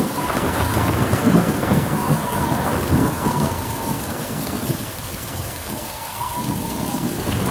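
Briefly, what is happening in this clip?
Thunderstorm.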